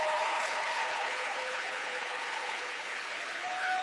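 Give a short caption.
Arena crowd applauding.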